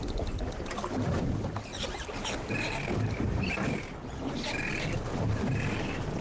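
Small boat rocking in the swell, waves slapping against its hull in low irregular thuds about once a second, with wind buffeting the microphone and a few short high squeaks.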